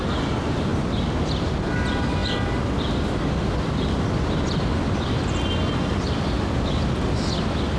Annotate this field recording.
Central Park, bird sounds and traffic.